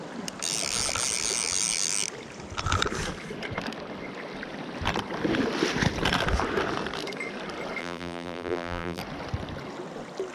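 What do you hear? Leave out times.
Shallow mountain stream rushing over stones close to the microphone, with water splashing and several low thumps.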